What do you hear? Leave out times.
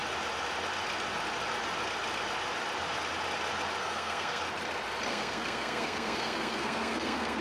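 Metal lathe running while its cutting tool turns down the diameter of a metal rod, a steady dense machining noise.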